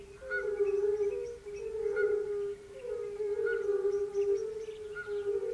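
A chorus of many European fire-bellied toads (Bombina bombina) calling: countless short, soft, pitched notes overlapping in a steady, pulsating mass that swells and ebbs every second or so.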